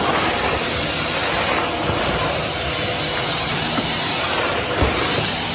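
Stick vacuum cleaner running with a steady hiss, with a light knock about four and a half seconds in.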